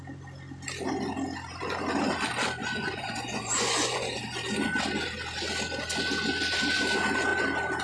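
Vehicle cabin noise while driving: a steady low engine drone, joined about a second in by a louder rushing noise.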